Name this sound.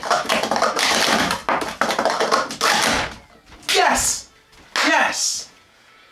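stacking cups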